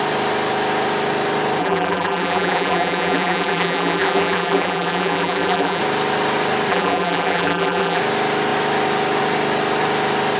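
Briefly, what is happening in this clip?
Pressure washer running: a steady engine drone.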